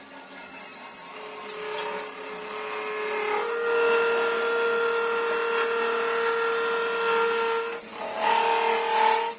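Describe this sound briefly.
Metal lathe turning a metal gear blank.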